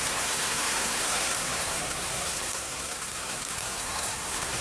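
Heavy rain pouring steadily onto a street and parked cars, an even hiss, with the low rumble of a car and then a tractor driving through standing water on the flooded road.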